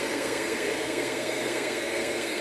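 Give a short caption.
Small electric motor of a toy remote-control fire truck running with a steady buzzing whine.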